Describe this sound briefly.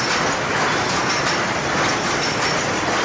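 Paper cup forming machine running, a loud, steady mechanical clatter with rapid, evenly repeating clicks.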